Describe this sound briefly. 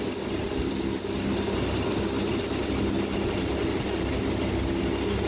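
A steady low mechanical hum over a faint hiss, like a fan or motor running.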